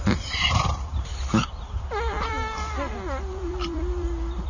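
A horse lying down gives one long, drawn-out call that wavers, drops in pitch and is held low before stopping near the end, after a few short knocks in the first second and a half.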